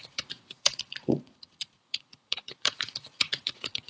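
Typing on a computer keyboard: quick, irregular key clicks as a line of text is typed, with a short pause near the end before a few more keystrokes.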